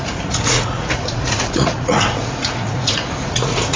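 Eating noises at a table: chewing and slurping, with scattered light clicks of chopsticks and a fork against plastic takeout trays, two sharper clicks coming about one and a half seconds in.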